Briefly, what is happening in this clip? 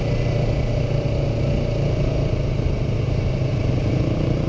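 Motorcycle engine running steadily while being ridden, its pitch rising and falling a little with the throttle, with wind noise over it.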